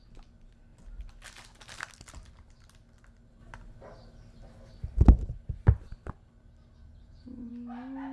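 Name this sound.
rooster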